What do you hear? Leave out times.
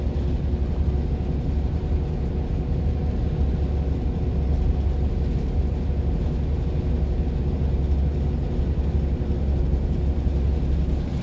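Single-deck bus under way, heard from inside the passenger saloon: the engine and drivetrain give a steady low rumble with a held engine tone, and a few brief clicks come from the cabin.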